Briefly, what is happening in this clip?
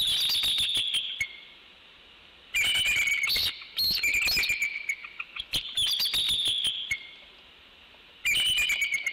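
Bald eagle calling: loud bouts of high, piping chatter, about a dozen in a row.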